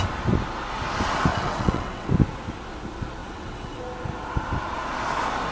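A vehicle siren winding down in pitch and cutting off just after the start, then wind on the microphone and passing freeway traffic, with a few dull knocks.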